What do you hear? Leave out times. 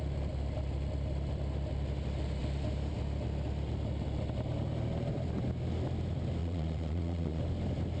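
1966 Triumph TR6R Trophy's 650cc vertical-twin engine running under way as the motorcycle is ridden, its note stepping up and down a few times with changes in throttle.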